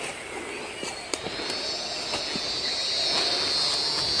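An insect's steady high-pitched buzz starts about a second in, grows louder, and stops abruptly. A few faint clicks and crackles sound under it.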